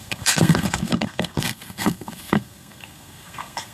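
Handling noise: a quick run of clicks, taps and rustles of small objects being handled close to the microphone, over the first two and a half seconds.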